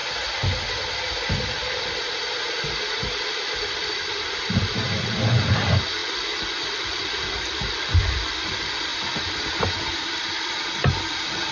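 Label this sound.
water tap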